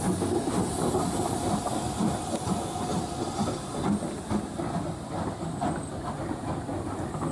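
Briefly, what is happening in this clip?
Steam tank engine Fenchurch, an LB&SCR A1 'Terrier' 0-6-0T, pulling away.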